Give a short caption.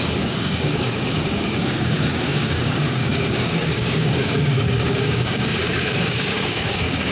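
O-gauge electric model train running steadily around tubular three-rail tinplate track, its loudness rising and falling a little as the cars pass close by.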